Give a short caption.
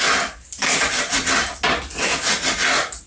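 Kitchen knife slicing a green bell pepper on a wooden cutting board.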